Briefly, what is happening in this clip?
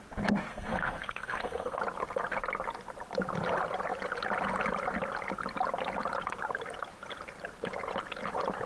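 Fast, muddy floodwater of a swollen river rushing and splashing close to the microphone, coming and going in swells.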